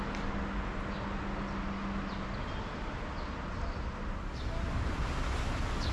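Outdoor ambience: a steady low rumble with faint, short, high bird chirps about once a second, and a low hum for the first couple of seconds.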